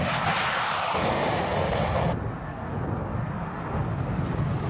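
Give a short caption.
Jet fighters' twin turbofan engines running in afterburner on takeoff, a loud continuous roar.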